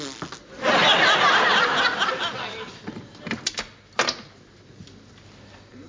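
Studio audience laughing in response to a sitcom punchline, swelling about half a second in and dying away over the next two seconds. A few sharp knocks follow near the middle.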